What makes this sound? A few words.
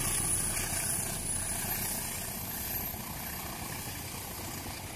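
train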